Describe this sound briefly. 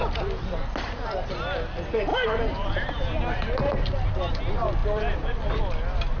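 Voices of players and spectators chattering and calling out around a baseball field.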